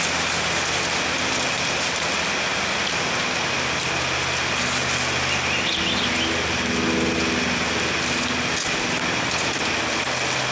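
A steady low mechanical drone under a hiss, shifting slowly in pitch like a distant engine, with a brief swell partway through and one sharp click late on.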